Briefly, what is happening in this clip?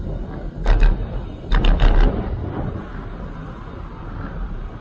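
Bicycle ride heard from a handlebar-mounted camera: road rumble and wind buffeting the microphone, with irregular knocks and rattles from bumps in the road.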